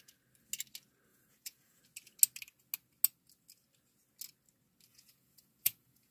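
Small sharp plastic clicks and ticks, irregular and scattered, as plastic tuning bodywork parts are handled and pressed onto a die-cast toy car.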